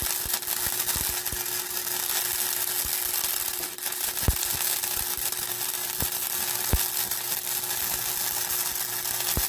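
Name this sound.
welder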